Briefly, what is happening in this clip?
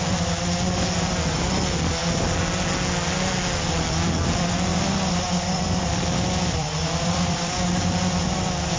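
Blade 350QX quadcopter's four brushless electric motors and propellers, heard from the GoPro on board, buzzing steadily in flight, the pitch wavering slightly up and down.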